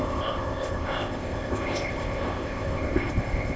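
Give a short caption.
Tokyu Den-en-toshi Line electric commuter train heard from inside the car while running.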